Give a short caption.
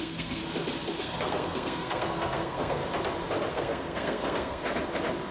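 Electric train approaching on the track, growing steadily louder, its wheels clacking over the rail joints with a steady tone running underneath.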